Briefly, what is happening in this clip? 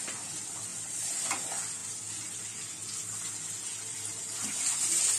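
Tap water running steadily into a plastic bucket, splashing onto the water already in it.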